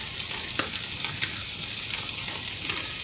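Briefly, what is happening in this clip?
Prawns and garlic sizzling in hot oil in a frying pan: a steady high hiss with scattered crackles and pops, as the prawns cook after being turned.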